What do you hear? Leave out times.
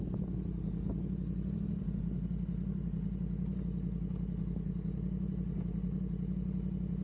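2015 Yamaha R1's crossplane inline-four engine idling steadily.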